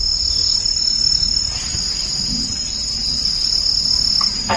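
Insects singing steadily in high, continuous tones; the highest tone stops near the end. A small click comes just before the end.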